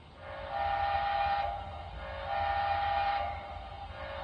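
Sound-equipped HO-scale Broadway Limited Texas & Pacific 2-10-4 steam locomotive model blowing its steam whistle through its onboard speaker: three long blasts of about a second each, over a steady low rumble.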